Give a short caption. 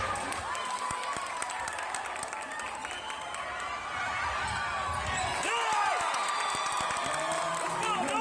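Basketball game in a school gymnasium: the ball bouncing on the hardwood court and sneakers squeaking, over steady crowd chatter that echoes in the hall.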